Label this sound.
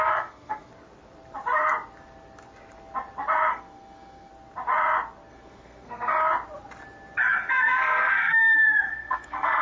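chicken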